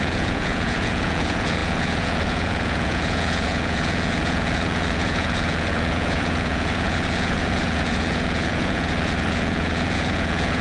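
Propeller aircraft engine droning steadily at constant power, loud and unchanging throughout.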